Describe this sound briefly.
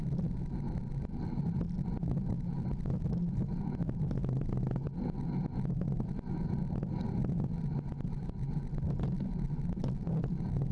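Mountain bike rolling down a dirt and root singletrack: steady low rush of wind on the bike-mounted camera's microphone, with tyre rumble and many small clicks and knocks from roots and stones.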